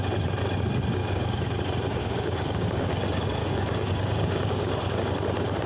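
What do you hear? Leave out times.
Motorcycle engine running steadily while riding.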